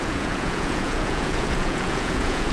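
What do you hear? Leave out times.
Mountain river flowing: a steady loud rush of water.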